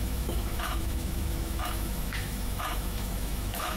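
Quartz wall clock ticking, one faint tick about every second.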